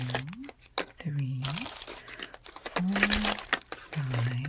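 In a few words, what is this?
candy wrappers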